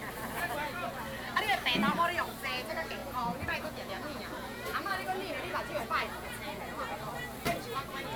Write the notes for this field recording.
Walking in the traditional market, Walking in the alley